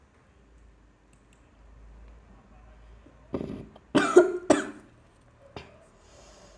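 Three short coughs a little past the middle, the second the loudest.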